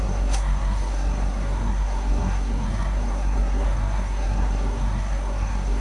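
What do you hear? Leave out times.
Steady low electrical hum.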